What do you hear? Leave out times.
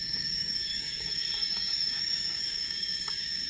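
Forest insects droning steadily in several high pitches.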